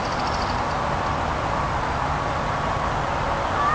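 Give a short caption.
Short bird calls: a few scattered single calls.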